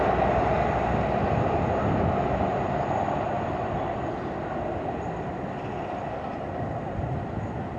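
Passenger train running past on the railway line, its steady noise fading gradually as it moves away.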